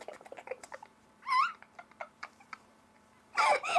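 Women laughing: a short, high, rising squeal of laughter about one and a half seconds in, soft breathy clicks around it, then loud laughter breaking out near the end.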